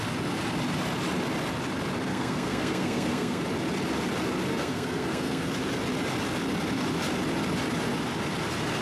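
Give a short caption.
Freight train of open coal wagons rolling past close by, a steady loud rumble with wheel clatter over the rail joints.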